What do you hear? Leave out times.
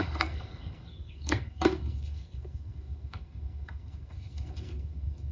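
Scattered small clicks, taps and a soft scrape of hand tools on the parts of an RC truck's drive axle as a stuck piece is being cut away.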